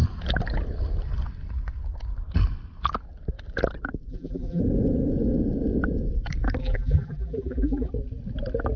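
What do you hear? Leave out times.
Sea water sloshing and gurgling around a camera going under the surface and back up.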